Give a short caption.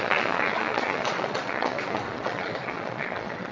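A few scattered claps.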